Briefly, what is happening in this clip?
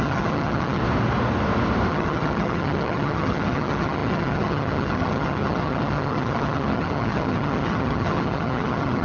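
Steady engine rumble and road noise of a moving city bus.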